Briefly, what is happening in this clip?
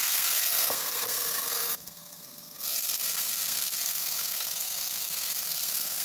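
Spice-marinated fish fillets frying in oil in a nonstick pan.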